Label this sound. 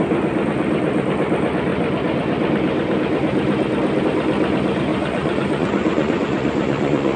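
engine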